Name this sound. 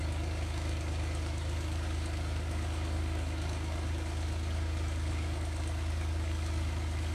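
aircraft engine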